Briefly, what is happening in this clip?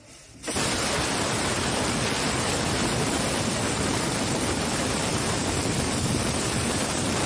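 Aluminium pressure cooker whistling as steam escapes under its whistle weight.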